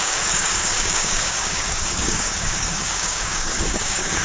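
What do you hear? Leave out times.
Sea surf on a beach.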